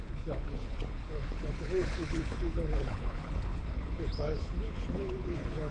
Rovinj, Croatia - seagulls and old people
seagulls searching for leftovers from the fish market, old people small talks, waves
29 December